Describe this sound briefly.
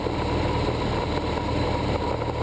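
BMW R1200GS boxer-twin engine running as the motorcycle rides along.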